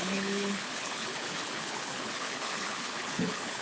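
River water running through a concrete intake channel and gate, a steady even rush.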